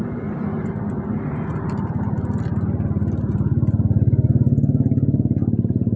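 An engine running with a fast, even firing pulse, of the kind a motorcycle makes. It gets louder about three and a half seconds in.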